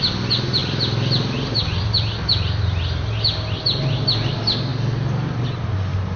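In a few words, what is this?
bird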